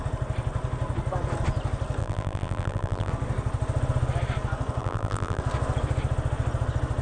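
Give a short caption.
Motorcycle engine running steadily while riding, with an even, rapid exhaust beat and a few light clicks.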